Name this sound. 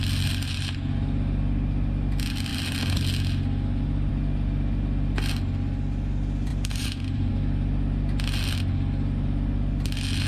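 welder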